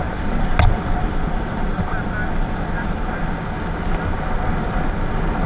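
Aprilia SR 125 scooter running along the road, a steady rumble mixed with a rush of wind and road noise. A single sharp knock comes a little under a second in.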